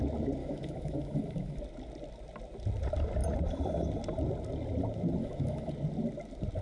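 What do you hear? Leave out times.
Scuba diver's regulator breathing heard underwater.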